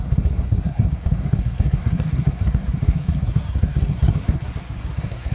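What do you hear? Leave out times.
Exhaust of a 2007 Buell XB12S's air-cooled 1203 cc V-twin idling through a JP Racing aftermarket muffler, a steady, low, loping note.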